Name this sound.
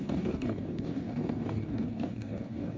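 ride-on toy car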